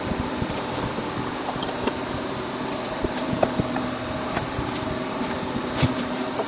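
Scattered light metallic clicks and taps as the cast-iron knee and threaded elevating screw of a benchtop horizontal milling machine are handled and fitted by hand, over a steady low background hum.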